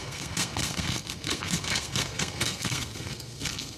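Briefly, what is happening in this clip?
Shot wild turkey gobbler flopping in its death throes.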